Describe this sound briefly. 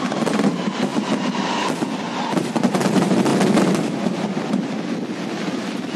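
Aerial fireworks in a finale barrage.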